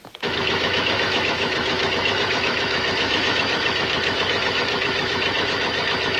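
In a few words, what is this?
tractor engine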